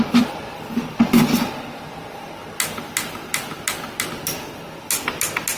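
Handling knocks on the plastic housing of a Travor TL-120S LED video light, then a run of sharp little clicks from about two and a half seconds in. The clicks start sparse and come quickly near the end, about six a second, as the light's control is worked. The light is faulty: it keeps blinking and won't change brightness.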